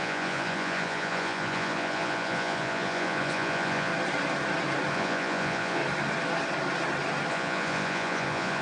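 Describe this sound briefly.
Plastic recycling machinery running steadily: electric motors driving a machine fed with scrap plastic film, a continuous even noise with a faint steady whine.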